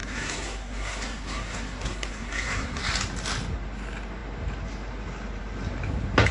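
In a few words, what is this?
room noise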